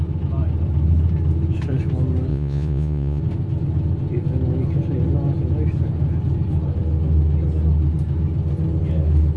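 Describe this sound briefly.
Leyland National Mark 1 bus engine heard from inside the saloon, running steadily.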